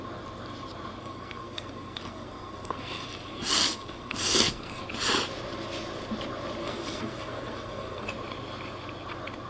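A person slurping a forkful of spaghetti, three short, loud sucking pulls a little under a second apart about three and a half seconds in, then quiet chewing.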